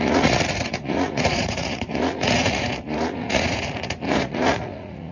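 Tuned car engine revved hard over and over in quick throttle blips, about two a second, with sharp cracking pops from the exhaust, then settling back toward idle near the end.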